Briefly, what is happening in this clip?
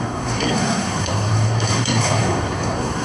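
Slide hammer pulling a dowel pin from a lathe apron: about four sharp metallic clacks, unevenly spaced, as the sliding weight strikes its stop.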